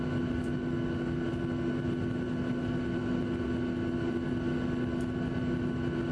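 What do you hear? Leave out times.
Jet airliner engines heard from inside the cabin: a steady hum with several steady higher whines over a constant rush of noise, unchanging throughout.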